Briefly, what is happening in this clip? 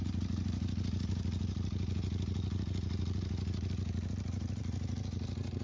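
Ducati Panigale V4 R's 998 cc V4 engine through a Termignoni exhaust, just started.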